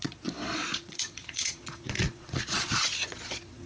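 Snap-off utility knife blade slicing through cardstock along a metal ruler: a run of short, scratchy cuts and clicks, with a dull knock about two seconds in, followed by paper rustling as the trimmed card is handled.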